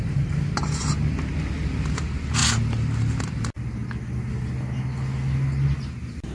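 Hand mixing rice and curry on a steel plate, with short scraping and rustling noises about a half and two and a half seconds in, over a low steady hum.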